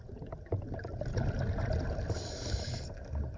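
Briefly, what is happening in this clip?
Scuba diver breathing underwater through a regulator.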